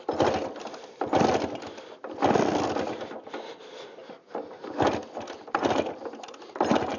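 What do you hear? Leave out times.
A 1937 Scott 600 two-stroke twin being kicked over again and again without starting.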